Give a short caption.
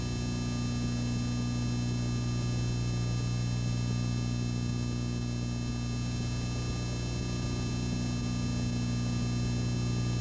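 Steady low electrical hum with faint hiss, unchanging throughout; no sound from the scene itself.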